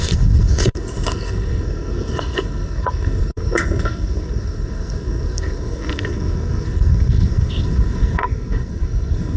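Knife chopping a red onion on a bamboo cutting board, giving a handful of sharp, irregularly spaced knocks, with a louder knock near the end. Crickets chirp in the background.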